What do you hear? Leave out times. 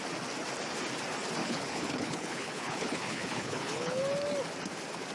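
Rushing whitewater of river rapids heard from a boat running through them: a steady, even rush of water.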